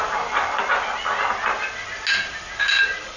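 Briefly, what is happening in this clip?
Metal mortar and pestle being pounded: a run of quick, ringing metal strikes.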